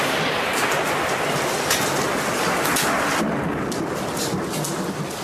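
Heavy rain with thunder, a storm's sound played on a TV weather broadcast. The sound is dense and loud, with a few sharp cracks, and turns duller about three seconds in.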